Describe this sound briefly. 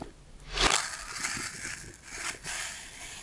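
Clear plastic seal being torn off the edge of a cardboard box.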